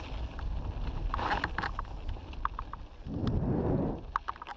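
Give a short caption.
Mountain bikes riding down a dirt singletrack: tyres running over dirt and the bike and camera mount rattling with many rapid clicks, over a low wind rumble on the microphone.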